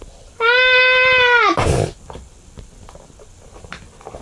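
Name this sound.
child's voice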